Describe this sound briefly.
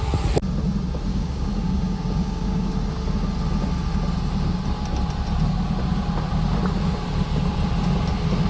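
Off-road Jeep's engine running under load as it crawls through mud and over a rocky washed-out trail.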